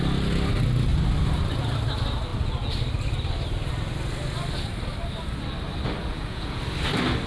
Sanmin Rd., Douliu City - Old market
Walking in the market, Sellers selling sound, Old market